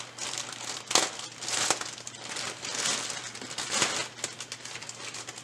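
Clear plastic parts bag crinkling and rustling as it is handled and opened, in uneven crackles, sharpest about a half and one and a half seconds in.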